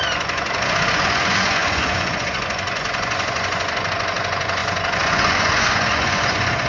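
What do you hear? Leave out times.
Caterpillar 950B wheel loader's diesel engine running as the loader works sand into a dump truck.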